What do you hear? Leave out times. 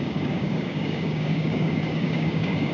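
High Speed Train running at speed, heard from a coach window.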